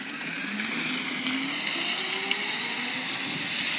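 Go-kart's Etek electric motor, run at 36 volts, whining and rising slowly in pitch as the kart accelerates away, over a steady high hiss.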